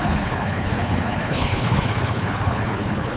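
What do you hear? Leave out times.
Steady low mechanical hum over a rumbling background.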